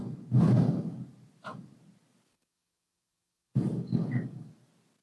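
A person sighing and breathing out in a few short breathy bursts, with dead silence between them.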